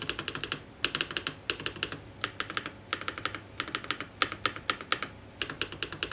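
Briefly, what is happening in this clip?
Typing on a Royal Kludge RK S98 prebuilt mechanical keyboard.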